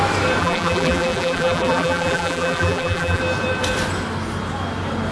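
Metro train door-closing warning tone, a steady high signal lasting about three and a half seconds, ending as the train doors and platform screen doors shut with a thud about three and a half seconds in. A low station and train hum runs underneath.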